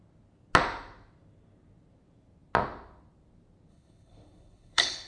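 Three recorded impact sounds of everyday objects of different materials, such as plastic and glass, about two seconds apart. Each is a sharp knock that dies away within half a second, and the last rings brightly.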